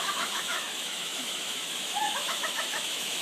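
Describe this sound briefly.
Heavy rain falling steadily.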